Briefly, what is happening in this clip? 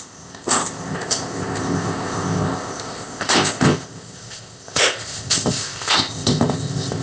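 Sharp metal clanks and knocks as a motorcycle cylinder head and a valve-turning tool are handled on a workbench, over a low steady hum.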